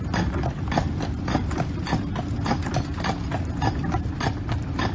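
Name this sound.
horse hooves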